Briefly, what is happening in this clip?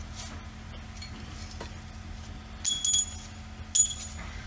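Metal tools clinking and knocking on a truck's driveshaft during a center support bearing replacement: scattered knocks.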